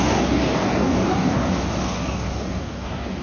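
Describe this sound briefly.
A heavy diesel truck pulling a tarpaulin-covered flatbed trailer passes close by.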